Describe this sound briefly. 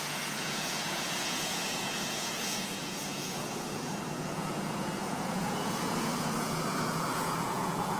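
Twin jet engines of a Boeing 737-800 airliner running as it taxis and turns close by, a steady rushing noise with a thin high whine.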